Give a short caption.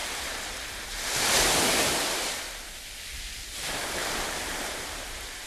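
Sea surf washing in slow swells.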